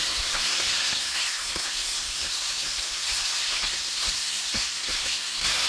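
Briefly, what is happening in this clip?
Butter-coated, blackened redfish fillets sizzling in a hot cast iron skillet.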